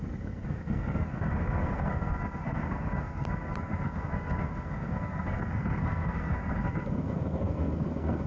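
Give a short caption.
Steady low engine rumble and wind noise from the aircraft the footage is filmed from.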